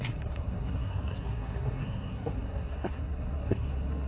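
Footsteps on paving and stone steps, about two a second, over a steady low background rumble.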